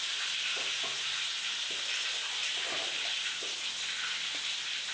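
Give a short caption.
Steady sizzling hiss of oil frying.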